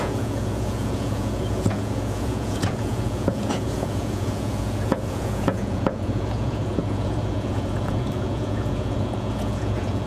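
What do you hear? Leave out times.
A steady low machine hum with a hiss over it, and scattered light clicks and taps from a knife working a puffer fish on a plastic cutting board.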